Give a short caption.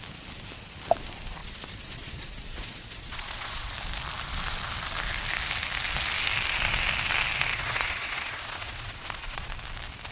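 Food sizzling in a hot grill pan: a lamb burger patty frying as it is pressed flat with a glass.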